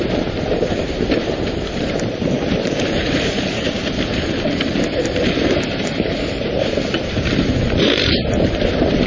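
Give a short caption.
Dog sled runners hissing and scraping steadily over a packed snow trail while the team pulls.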